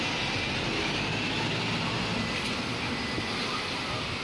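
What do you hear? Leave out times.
Street traffic in a town centre: a steady hum of cars on the road.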